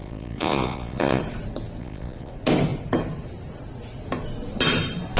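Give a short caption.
Butcher's cleaver chopping goat meat and bone on a round wooden chopping block: about a dozen sharp chops at uneven intervals, several in quick pairs.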